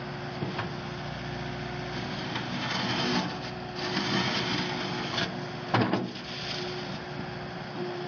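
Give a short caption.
Skid steer's Kubota V2607 2.6-litre diesel engine running.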